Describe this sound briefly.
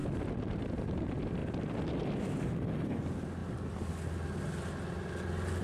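A small inflatable dinghy's outboard motor running steadily under way, with wind buffeting the microphone and water rushing past the hull.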